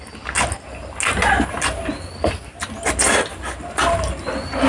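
Close-miked mouth sounds of eating curry-soaked rice by hand: wet chewing, lip smacks and clicks, coming irregularly in short clusters, the loudest near the end.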